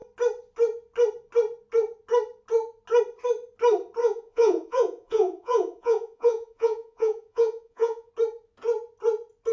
Sound effects > Human sounds and actions
Alien - Cheer 7 Clouck
Alien / Weird / Other worldly or fake-culture like applauses. I should have stuck to one kind of either bops or chicks or "ayayayay" rather than making multiple different kinds, the result would have been more convincing. Also only 13 different takes is a little cheesy. I find those applause type things need around 20-30. A series of me recording multiple takes in a medium sized bedroom to fake a crowd. Clapping/talking and more original applause types, at different positions in the room. Recorded with a Rode NT5 XY pair (next to the wall) and a Tascam FR-AV2. Kind of cringe by itself and unprocessed. But with multiple takes mixed it can fake a crowd. You will find most of the takes in the pack.
NT5, original, solo-crowd, applause, Alien, weird